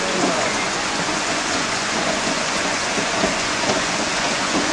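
Steady rain falling on waterlogged, puddled ground, an even hiss.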